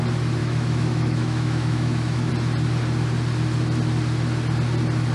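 A steady low hum over a constant hiss, which cuts off abruptly at the end.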